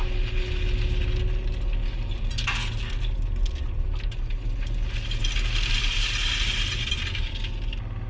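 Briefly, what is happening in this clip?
An excavator's engine running steadily, heard from inside the cab, with bursts of stones clattering and rattling as the bucket scoops and tips rubble.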